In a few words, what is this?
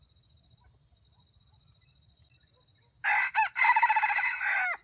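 rooster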